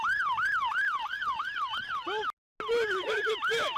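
Police siren on a fast yelp, its pitch sweeping up and down about three times a second. The sound drops out for a moment about two and a half seconds in, then the yelp carries on.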